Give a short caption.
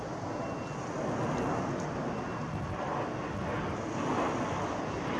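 Airbus A330 twin-engine jet airliner passing low overhead on approach with its gear down, its engines a loud steady rumble.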